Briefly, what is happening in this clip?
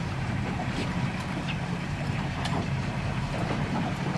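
Charter boat's engine running steadily at trolling speed, with wind and wave noise over it and a few short knocks and clatters on deck.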